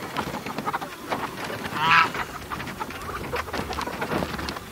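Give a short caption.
Chickens calling as they come out of their coop.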